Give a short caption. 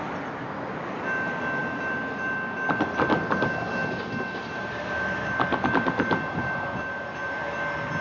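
Distant approaching freight train led by a GE Dash 9 diesel locomotive: a steady rumble.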